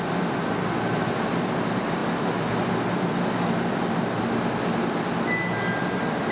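An Ichibata Electric Railway 5000 series electric train standing at the platform, its onboard equipment giving a steady hum and hiss. Thin high tones come in about five and a half seconds in.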